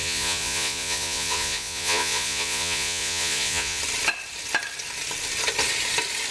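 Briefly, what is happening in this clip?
Ground turkey sizzling steadily as it browns in a pot, while a utensil breaks it up and stirs it, scraping and tapping against the pan.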